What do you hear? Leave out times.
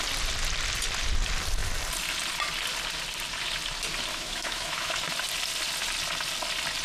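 Breaded chicken nuggets deep-frying in hot sunflower oil in a cast-iron cauldron: a steady, loud sizzle.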